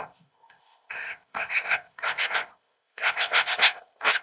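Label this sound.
file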